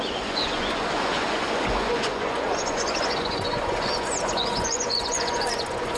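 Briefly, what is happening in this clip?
Outdoor ambience by a river: a steady rush of noise under faint background voices.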